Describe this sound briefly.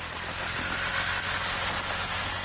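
Motor scooter engines running in moving city traffic. It is a steady engine hum that drifts up and down in pitch as the riders speed up and ease off, over a constant hiss of road noise.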